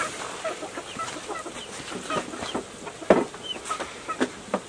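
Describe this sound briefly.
Chickens clucking.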